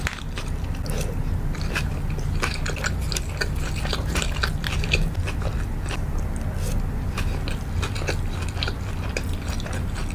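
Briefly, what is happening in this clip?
Close-miked chewing of sushi rolls: many irregular crunchy bites and small wet crackles of cucumber maki and crab-topped rolls being chewed, over a steady low rumble.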